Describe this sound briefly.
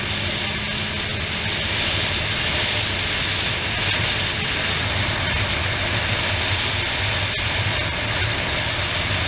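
Motorcycle riding at road speed: a steady engine hum under the rush of wind on the handlebar-mounted microphone.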